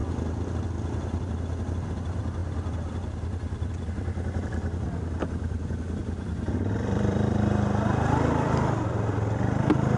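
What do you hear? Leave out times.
ATV engine running under way.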